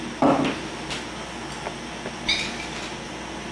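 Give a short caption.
Small glass jar being handled: a few scattered faint clicks and knocks.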